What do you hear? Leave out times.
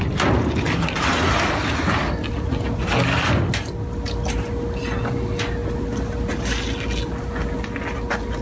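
Large flexible plastic suction hoses being handled and laid over a galvanized steel tank.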